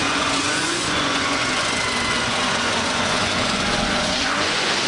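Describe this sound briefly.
Yamaha V-Max 4 800 snowmobile's four-cylinder two-stroke engine at speed.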